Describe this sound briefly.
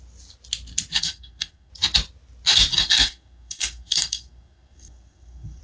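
Sharp clicks and clacks of the 3D-printed plastic parts of a model fin-stabilized shell being handled, in an irregular run.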